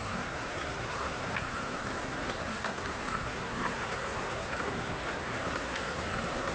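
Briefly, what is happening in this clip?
Steady rain: an even hiss with scattered light ticks.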